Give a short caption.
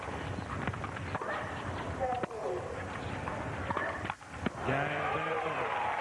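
Tennis stadium crowd murmuring between points, a steady mass of many overlapping talking voices.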